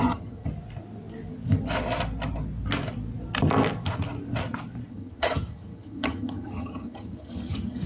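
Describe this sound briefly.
Hands handling small parts and wires on a wooden desk: a series of irregular clicks and light knocks.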